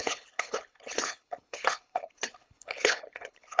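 Metal tongs tossing freshly fried, crisp French fries in a bowl: a string of short crunchy scrapes and rustles, about two or three a second.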